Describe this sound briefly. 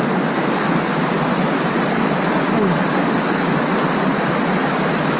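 Shallow rocky mountain creek rushing steadily over stones and small riffles.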